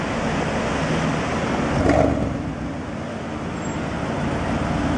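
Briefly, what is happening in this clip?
Performance car engine revving hard in a street.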